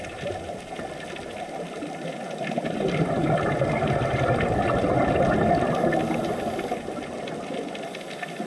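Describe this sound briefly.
Underwater sound picked up through a camera housing: a steady hiss with scattered crackling clicks.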